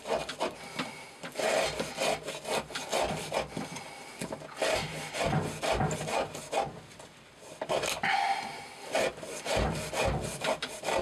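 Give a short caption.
Chris Reeve Sebenza 21 folding knife with an S35VN blade slicing down through rope on a wooden block, cut after cut in an edge-retention rope-cutting test.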